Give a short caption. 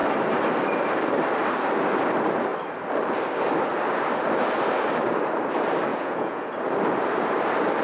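Wind rushing and buffeting over the microphone of a camera on board a model glider.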